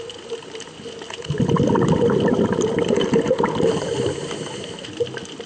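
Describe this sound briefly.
Shallow seawater surging back and forth, heard underwater.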